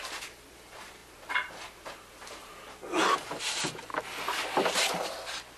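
Scattered scraping, rubbing and a few light clicks as a flat metal strip is worked against the spring drum of a parking brake lever assembly, setting its self-adjuster to take up the cable slack. The loudest rubs come about two and a half and four and a half seconds in.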